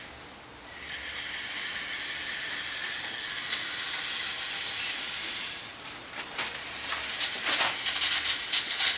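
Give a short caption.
The small electric drive motors of a homemade remote-controlled robot car whir as it drives about in spurts, starting and stopping several times.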